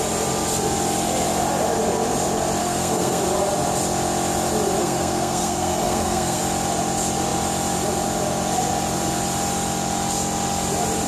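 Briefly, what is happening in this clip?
Compressed-air gravity-feed paint spray gun hissing steadily as it sprays paint, over a steady machine hum.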